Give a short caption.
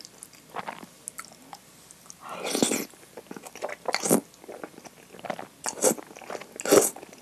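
Close-miked eating sounds of thick curry udon: noodles slurped in several louder bursts, with chewing and small clicks in between.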